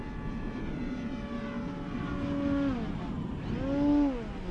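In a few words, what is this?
RC airplane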